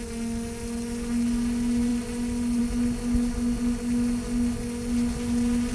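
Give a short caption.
Xugong multirotor's electric motors and propellers heard from its own on-board camera: a steady buzzing hum with one strong pitch that wavers slightly, over a constant hiss of rushing air.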